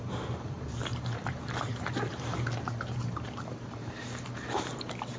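Boxer mother licking her newborn puppies: a run of wet licks and mouth smacks, with one sharper smack near the end.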